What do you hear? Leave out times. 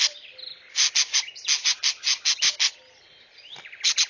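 A string of animal sounds. First a tiger's deep growl.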